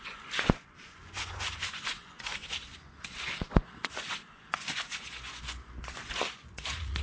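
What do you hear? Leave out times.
A rubber hockey puck pressed and rubbed over wet, snow-packed slush in a hole in rink ice, flattening the patch: short crunching scrapes and clicks in irregular strokes.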